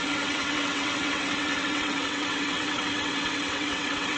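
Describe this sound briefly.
Electric meat grinder running steadily, its motor giving an even, unchanging hum as raw meat is ground and pushed out through the grinder plate.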